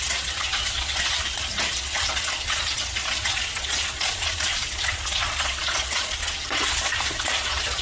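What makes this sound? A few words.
frying fish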